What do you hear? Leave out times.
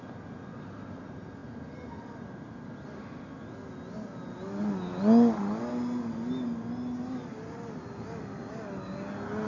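Electric RC aerobatic plane's motor and propeller buzzing, the pitch rising and falling with the throttle.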